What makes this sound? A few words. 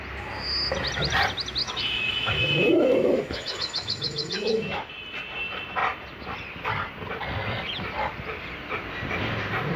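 dog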